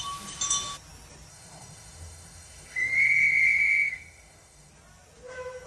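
A single high whistle blast, one steady pitch held for about a second, mid-way through. Ringing bell-like tones cut off about half a second in.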